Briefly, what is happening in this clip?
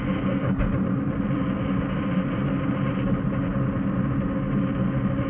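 Electric unicycle cruising at a steady speed: a steady motor hum over tyre noise on asphalt.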